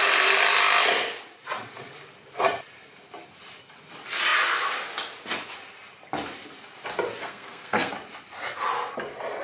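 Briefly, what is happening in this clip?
Knocks and clatter of wooden pallet boards being handled and fixed.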